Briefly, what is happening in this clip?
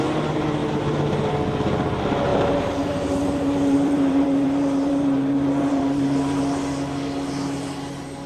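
Piasecki X-49A compound helicopter in flight.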